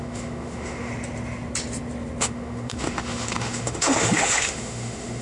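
A short, loud splash as a camera is plunged into swimming-pool water, preceded by a few light clicks and knocks; the steady background hum stops as the microphone goes under.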